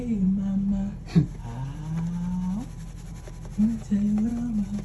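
A person humming in long, low notes that slide up and down, with one sharp click about one and a half seconds in.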